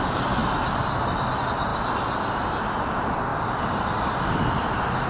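Distant WLtoys V950 200-size collective-pitch RC helicopter in flight: a steady whir of its brushless main motor and rotor blades, with an irregular low rumble underneath.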